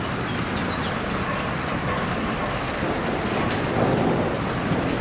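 Heavy rain falling steadily, a dense even hiss and patter of drops. A low rumble swells up near the end.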